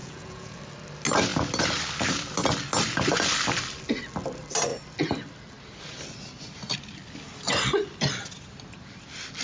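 Metal kitchenware being handled: a quick run of clinks and knocks in the first half, then a few scattered single knocks.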